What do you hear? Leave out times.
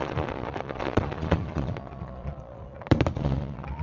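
Fireworks display with many shells going off at once.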